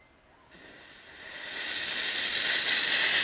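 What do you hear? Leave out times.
Miniature steam locomotive.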